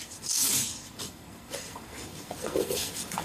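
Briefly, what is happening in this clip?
A roll-out vehicle awning's fabric cover being handled and opened.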